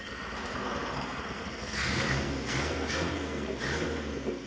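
Toyota 4K four-cylinder petrol engine with a freshly replaced carburetor fuel jet, revved by hand at the carburetor throttle linkage. It idles, then is revved up about two seconds in with three quick throttle blips, and drops back to idle near the end.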